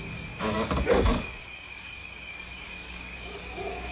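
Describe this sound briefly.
Night-time crickets chirring steadily at a high pitch.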